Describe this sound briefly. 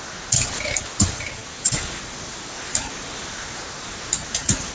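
About seven short, sharp clicks at irregular intervals, from a computer mouse and keyboard being worked while editing a drawing, heard faintly over a video-call connection.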